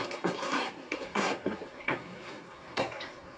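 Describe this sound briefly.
Irregular clicks, knocks and short scuffs of hands handling parts at a motorcycle's headlight and handlebars.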